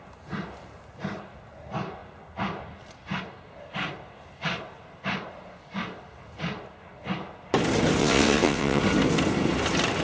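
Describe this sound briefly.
Double-headed Italian steam locomotives FS 625 100 and FS 880 051 working a train.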